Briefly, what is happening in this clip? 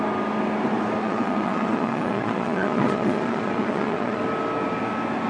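Inside a JR East 205 series electric motor car, MT61 traction motors and gears whine over the running noise of the wheels, several tones slowly rising in pitch as the train gathers speed.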